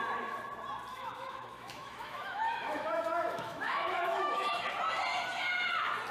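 Several people's voices talking and calling out, overlapping and unclear, louder in the second half.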